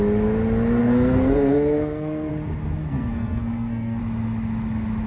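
McLaren 720S Spider's twin-turbo 4.0-litre V8 heard from inside the cabin, rising in pitch under acceleration for about two seconds. It then eases off and, a little past two and a half seconds in, drops to a lower steady note as the gearbox shifts up and the car cruises.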